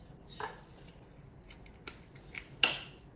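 A few short sharp clicks and knocks, the loudest about three seconds in: spice jars being handled and set down on a granite countertop while seasoning meat.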